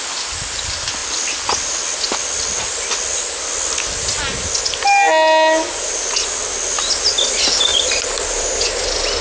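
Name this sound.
train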